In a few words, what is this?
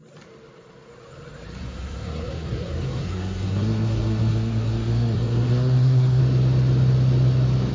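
cyclorotor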